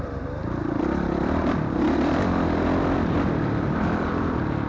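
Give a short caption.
Enduro dirt-bike engine heard up close from on the bike, revving up and down continuously as it climbs and picks its way along a rough trail, with the machine clattering over bumps.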